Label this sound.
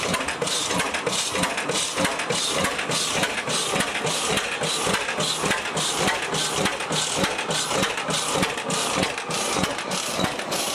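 stationary engine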